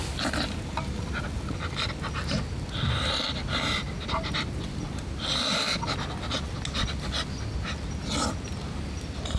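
A man huffing and panting through his mouth as he eats food that is too hot, several short puffing breaths with the loudest about five and a half seconds in.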